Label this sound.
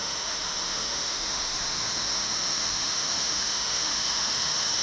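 stream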